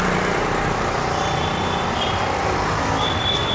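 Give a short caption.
Steady road-traffic noise, a dense even rumble of passing vehicles.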